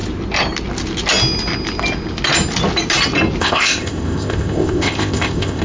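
Metallic clanks and ringing knocks from a railway vehicle's coupling gear and chain being handled, several in quick succession between about a half and four seconds in, over a steady low rumble.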